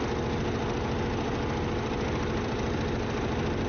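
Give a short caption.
AJITCL multi-head loop (towel) embroidery machine running, its needle heads stitching in a fast, even rhythm under a constant mechanical hum.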